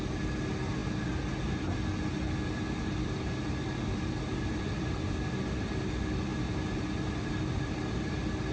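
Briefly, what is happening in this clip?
Cabin noise inside a Boeing 757-200 taxiing after landing: its Rolls-Royce RB211 engines at idle and the rush of cabin air make a steady roar with faint steady whines.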